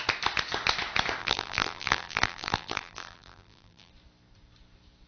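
Audience applause: a group of people clapping, which dies away about three seconds in.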